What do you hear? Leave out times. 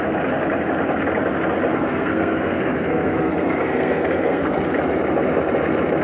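Kubota DC-35 rice combine harvester running steadily as it cuts and threshes.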